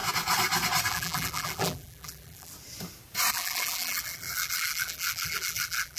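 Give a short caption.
Small brush scrubbing a plastic model boxcar shell softened in paint stripper, in quick back-and-forth strokes, with a couple of light knocks.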